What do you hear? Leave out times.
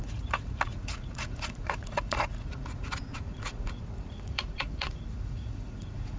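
A stick stirring thick acorn mush in a clay pot: irregular sharp taps and clicks against the pot.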